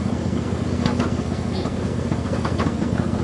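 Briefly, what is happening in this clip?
A ride train's engine running at a steady low drone as the train rolls along, with scattered clicks and clacks.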